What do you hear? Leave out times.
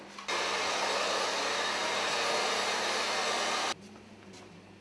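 Handheld hair dryer blowing over a freshly printed silkscreen to dry the ink.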